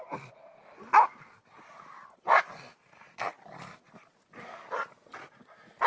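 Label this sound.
dog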